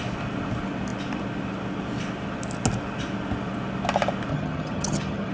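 A few faint computer mouse and keyboard clicks in short clusters, about half a second, two and a half, four and five seconds in, over a faint steady hum.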